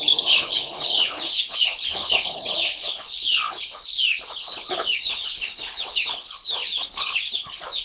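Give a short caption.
A flock of chicks peeping continuously in a dense chorus of short high-pitched chirps, with a hen clucking now and then.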